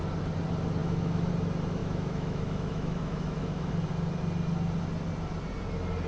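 Mercedes-Benz Citaro C2 city bus running steadily, its engine giving an even, low hum.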